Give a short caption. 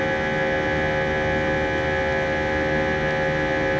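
Cabin drone of an Airbus A319's jet engines at climb thrust, heard from a seat beside the engine: a steady roar of air noise with several whining tones held at constant pitch, no change through the climb.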